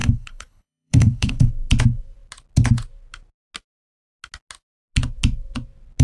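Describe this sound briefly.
Computer keyboard keystrokes in short irregular clusters of a few presses, with pauses between, typical of keyboard shortcuts being pressed.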